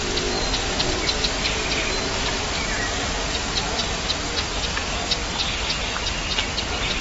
Soundscapes > Nature
AMBPark Park trail spring morning FK Local
Recording done on a bench by a walking trail.
field-recording, nature, trail